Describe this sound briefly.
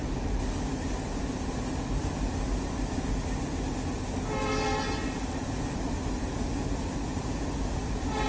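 Indian Railways diesel locomotive's engine running with a steady heavy drone.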